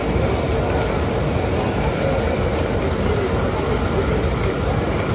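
Bus engine idling steadily, with faint voices of people in the background and a couple of short clicks.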